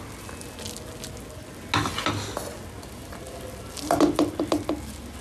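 Serving spoon knocking against a metal plate and the pressure-cooker pot while cooked rice is scooped out. There is one knock about two seconds in, then a quick run of short, ringing clinks near the end.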